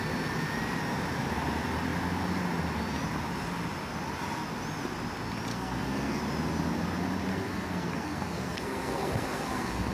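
MikroKopter quadcopter's electric motors and propellers whirring in flight, the hum wavering in pitch as the motor speeds change.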